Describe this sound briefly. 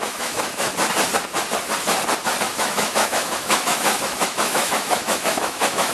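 Steam-hauled heritage train, drawn by LMS Black Five 45428, running along the line, heard from an open coach window. A steady rush of wheel and wind noise with a quick, uneven beat runs throughout.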